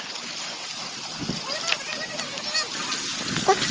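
Several short bird calls over a faint outdoor background: a quick run of small chirps past the middle, and a louder short call just before the end.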